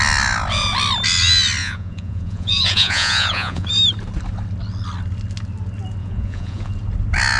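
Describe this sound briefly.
Seagulls squawking in harsh calls, in three bouts.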